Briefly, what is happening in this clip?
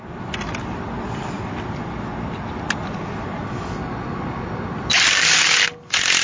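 Ratchet wrench clicking as it turns the forcing screw of a two-jaw gear puller, pulling a worn bearing off the rotor shaft of a small Baldor electric motor.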